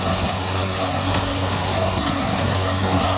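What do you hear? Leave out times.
Kubota rice combine harvester running steadily while cutting rice at close range: a steady diesel engine hum with a steady higher whine over it.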